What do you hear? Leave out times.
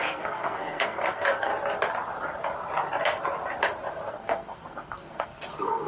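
A cat vocalizing, with many short clicks and taps mixed in.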